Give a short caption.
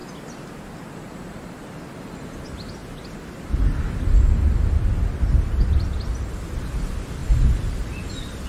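Forest ambience: a steady hiss with songbirds chirping and calling now and then.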